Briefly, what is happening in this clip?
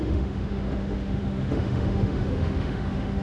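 TTC streetcar running along its track: a steady low rumble with a constant hum over it and scattered clicks from the rails.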